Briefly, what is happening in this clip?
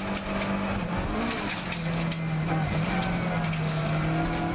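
Opel rally car's engine heard from inside the cabin, running hard on a gravel stage, its tone stepping down and climbing again several times with gear changes and throttle, over a constant rush of tyre and gravel noise.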